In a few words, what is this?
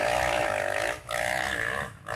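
motorcycle engine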